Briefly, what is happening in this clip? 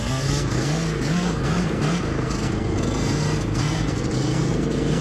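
KTM EXC enduro motorcycle engine under hard riding, revving up and falling back again and again, with scattered sharp clicks and ticks over it.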